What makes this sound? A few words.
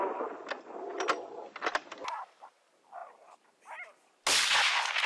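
rifle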